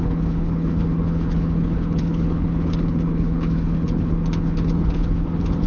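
Engine of a Lotus Elise Sport 220 II, a supercharged Toyota 2ZR four-cylinder, running at a steady cruise with even pitch, heard from inside the cabin over tyre and road noise. Scattered sharp ticks run through it.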